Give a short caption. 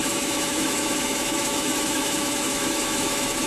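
Milling machine running with its spindle turning steadily, unloaded, with an edge finder fitted: an even motor hum with a faint steady whine.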